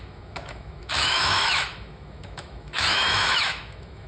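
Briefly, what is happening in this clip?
A cordless drill with a driver bit spins out the side cover bolts of a small kart engine one after another.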